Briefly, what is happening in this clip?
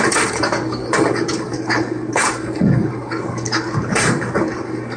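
AMF 82-70 bowling pinsetter running: wooden-and-plastic pins clatter and knock as they are fed along the distributor into the turret, with metal clanks from the mechanism over a steady low hum.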